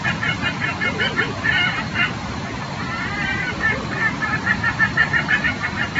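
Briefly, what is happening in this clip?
Bird calls: a rapid, chattering run of chirps that goes on with a few short breaks, fairly faint.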